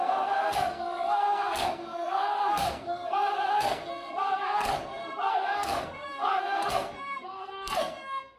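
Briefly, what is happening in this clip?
A large crowd of men chanting a Shia nauha lament in unison.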